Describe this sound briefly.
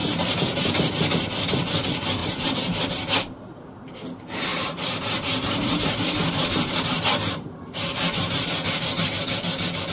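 Puukko knife blade stroked rapidly back and forth on an old worn grinding belt used as abrasive paper.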